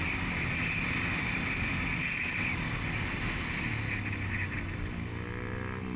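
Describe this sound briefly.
Polaris Sportsman 400 ATV engine running while riding, heard from a mount on the quad itself, its pitch rising and falling with the throttle.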